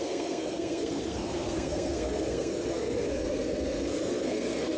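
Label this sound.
jet aircraft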